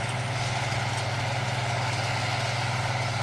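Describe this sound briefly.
Diesel engines of International 4366 and 4166 four-wheel-drive tractors running steadily under load while pulling chisel plows, a continuous low drone that slowly fades.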